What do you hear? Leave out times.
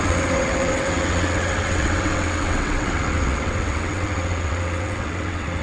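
TransPennine Express Class 185 diesel multiple unit drawing away from the platform.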